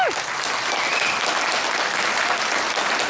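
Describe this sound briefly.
Audience applause in an auditorium.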